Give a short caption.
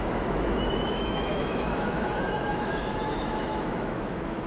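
R68A subway train moving along an underground station platform: a steady, loud rumble of wheels on rail.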